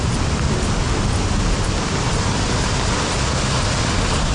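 Steady rushing noise of heavy storm rain and runoff water flowing along a flooded street gutter.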